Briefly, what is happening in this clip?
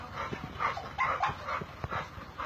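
Dogs barking in short, repeated calls.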